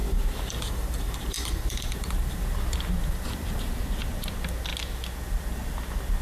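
Light, irregular metal clicks and small scrapes of a small pick tool working around a motorcycle throttle body to fish out the stock throttle return spring, over a faint steady low hum.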